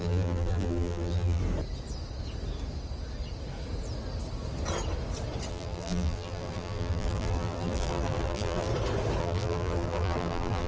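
Scattered clicks and knocks of bicycle parts being handled while a dropper seatpost and saddle are fitted, over a steady low hum that stops about one and a half seconds in.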